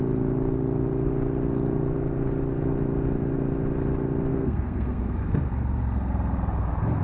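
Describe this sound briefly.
Honda Rebel 1100 DCT's parallel-twin engine under way.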